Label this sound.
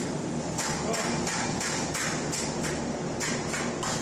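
welding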